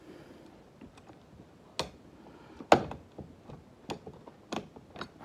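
Scattered sharp clicks and knocks of the office chair's backrest bracket and bolts being worked into line with the seat's screw holes, with one louder knock about halfway through.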